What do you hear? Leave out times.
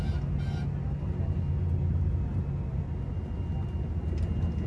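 Volvo multi-axle coach's engine running steadily at cruising speed, heard inside the driver's cab as a loud low drone.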